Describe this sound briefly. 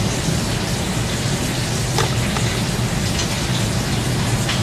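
Chopped bacon frying in olive oil in a pan: a steady sizzling hiss with scattered pops and crackles.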